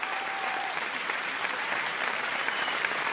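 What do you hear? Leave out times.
Applause: a dense patter of many clapping hands that grows gradually louder.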